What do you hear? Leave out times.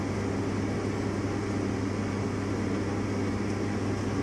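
Asphalt paver's diesel engine and paving machinery running at a steady drone, with a constant low hum.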